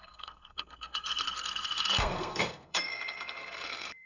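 Channel-intro sound logo: a shimmering, jingling build-up that grows louder for about two seconds, a thump, then a bright bell-like ding about three seconds in that keeps ringing as it fades.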